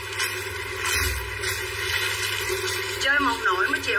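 A voice speaking briefly near the end, over a steady low background hum, with two short knocks in the first second and a half.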